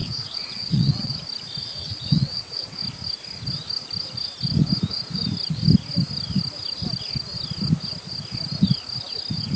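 Meadow insects such as crickets giving a steady, high, fast-pulsing trill. Irregular low gusts of wind buffet the microphone.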